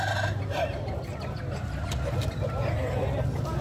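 Crowd of people talking over one another, with roosters crowing among the voices.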